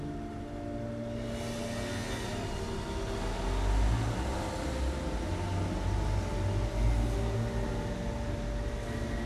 Oude Kerk, Zoetermeer
church organ, traffic
Zoetermeer, The Netherlands, 13 October 2010